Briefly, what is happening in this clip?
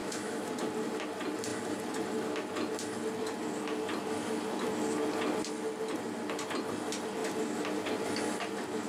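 Metal shaper running and cutting a metal plate held in a vise.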